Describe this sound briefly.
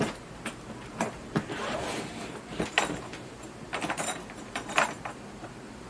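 Hard plastic tool carrying case being handled on a table: several sharp clicks and knocks as it is set down and its latches are snapped open.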